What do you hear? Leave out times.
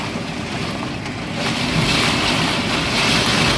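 Heavy typhoon rain and gusting wind beating against a window, with water streaming down the glass. The rushing noise swells and eases with the gusts.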